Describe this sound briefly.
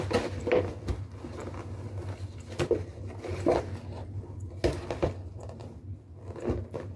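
A paper-wrapped cardboard gift box being unwrapped by hand: irregular rustling and crinkling with small tears.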